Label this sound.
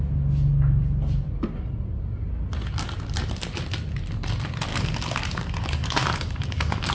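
plastic bag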